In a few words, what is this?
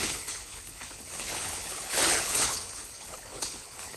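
bamboo rustling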